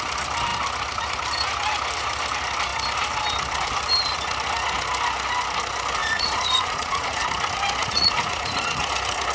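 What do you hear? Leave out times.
Crawler tractors pulling ploughs, their engines running steadily throughout.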